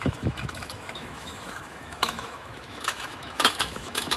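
Wheels and decks of kick scooters and skateboards clattering on a skate track: scattered knocks and rattles with a few sharper clacks.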